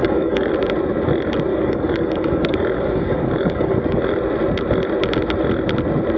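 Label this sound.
wind noise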